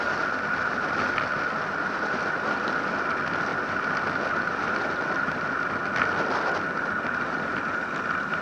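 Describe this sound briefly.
Steady rushing of wind and tyre noise from a road bicycle coasting downhill on asphalt, with a constant high whine in the noise.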